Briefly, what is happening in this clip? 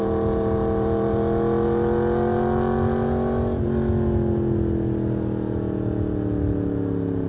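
Yamaha MT-10's crossplane inline-four engine running under way, heard from the rider's seat.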